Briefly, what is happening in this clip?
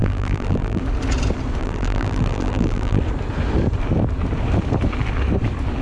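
Wind rushing over the microphone, with the rumble of mountain-bike tyres rolling on a dirt trail and frequent short rattles and knocks from the bike over bumps.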